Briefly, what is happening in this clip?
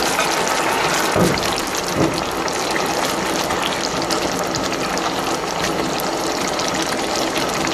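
Lemon pan sauce simmering in a skillet with a steady bubbling hiss as pieces of seared chicken are set into it with tongs. A few sharp clicks of the tongs on the pan.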